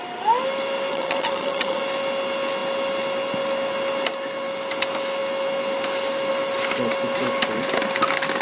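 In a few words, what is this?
printer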